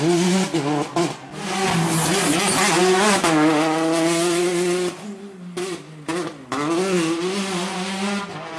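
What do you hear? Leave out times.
Peugeot 208 T16 R5 rally car's turbocharged four-cylinder engine revving hard through corners, its pitch climbing and dropping again and again with gear changes and lifts, with tyres skidding on tarmac.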